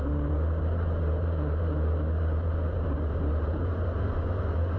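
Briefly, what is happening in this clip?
Dirt-track race car's engine running hard at racing speed, heard from inside the cockpit: loud and steady, with a strong low rumble.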